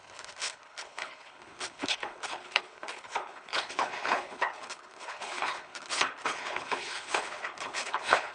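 Hands handling a cardboard box, opening and pushing its lid and sides: a run of short scrapes, rubs and light knocks of cardboard. It starts about two seconds in and has its loudest knock near the end.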